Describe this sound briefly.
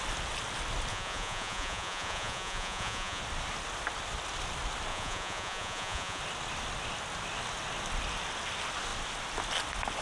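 Ketchup and chilli-flake sauce sizzling in hot oil in a pan over a wood fire, with a steady frying hiss and scattered sharp pops and clicks as it is stirred with a wooden spatula.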